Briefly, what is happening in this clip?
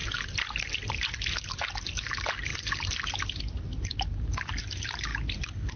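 Shallow water trickling and dripping, with many small, irregular splashes and plops over a steady low rumble.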